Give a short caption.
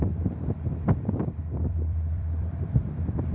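Wind buffeting the microphone in irregular gusts on the deck of a ship under way, over the ship's steady low drone and the rush of water along the hull.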